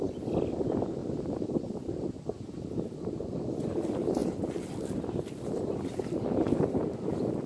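Wind buffeting the microphone, a steady low rumble, with faint footsteps on dry grass and leaf litter ticking through the second half.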